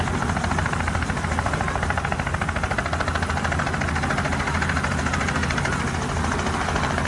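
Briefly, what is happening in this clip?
Small helicopter running on the ground close by, a steady loud rotor and engine drone that holds without a break.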